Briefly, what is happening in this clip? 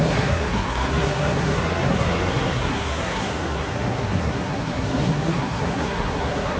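City street traffic with electric trams running on the street tracks: a steady rush of road noise with a faint motor whine that rises and falls.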